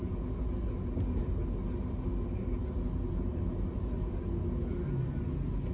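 Steady low rumble of a car's engine and tyres on a wet road, heard from inside the moving car's cabin.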